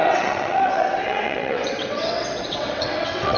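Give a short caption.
A basketball bouncing on a gym's hardwood court during live play, with players' and spectators' shouts and chatter echoing around a large gymnasium.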